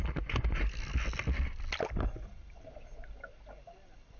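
Water splashing and rushing over a GoPro's housing as it goes under, loud and irregular for about two seconds, then a muffled underwater wash.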